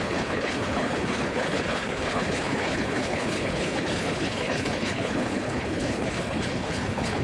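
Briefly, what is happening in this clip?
Freight cars of a long mixed freight train rolling past: a steady rumble of steel wheels on rail.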